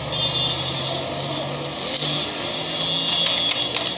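A steady engine hum from a running vehicle or machine under outdoor crowd noise. Scattered hand claps begin near the end as a ribbon is cut.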